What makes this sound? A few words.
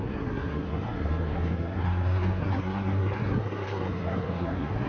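traffic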